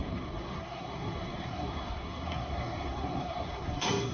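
Steady low mechanical hum, with one sudden loud knock about four seconds in that rings briefly and dies away.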